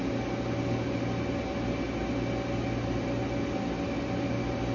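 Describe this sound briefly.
Steady hum of workshop machinery running, with several fixed tones over an even noise.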